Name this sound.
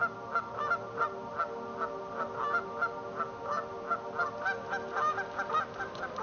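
goose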